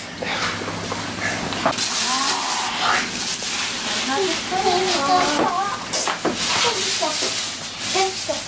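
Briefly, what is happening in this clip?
A chop sizzling in an electric frying pan, a steady hiss with small crackles, under children's voices talking indistinctly.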